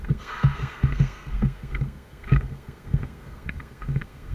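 Footsteps of a camera-wearing airsoft player walking on a concrete floor, a low thump two or three times a second, with light clicks and rattles of gear. A short hiss comes about half a second in.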